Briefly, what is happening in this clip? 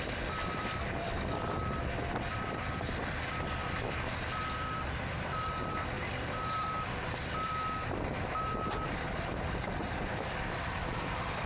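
Diesel engine of a Caterpillar tracked bulldozer running under load.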